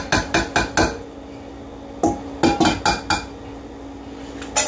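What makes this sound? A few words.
kitchenware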